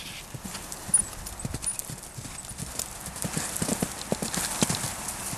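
Hoofbeats of a horse cantering on grass turf, a quick uneven run of dull thuds. They get louder over the middle seconds as the horse passes close by.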